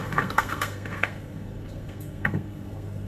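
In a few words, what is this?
bottle cap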